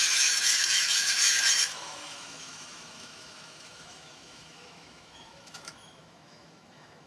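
Welding arc on a steel pipe, a loud crackling hiss that stops abruptly about one and a half seconds in. After it, only a few faint clicks.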